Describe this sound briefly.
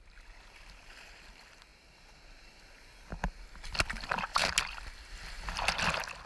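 Ocean surf sloshing and splashing around a camera at water level.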